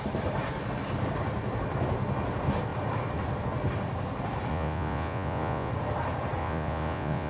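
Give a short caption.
LHB passenger coaches running at high speed, heard close from the coach doorway: a steady, loud rolling roar of wheels on rail, with rapid clickety-clack over the rail joints.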